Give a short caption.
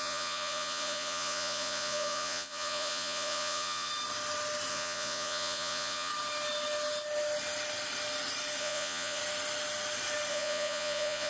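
CNC router spindle running with a steady whine while its bit carves a relief pattern into a wooden board, with the hiss of the cut wood.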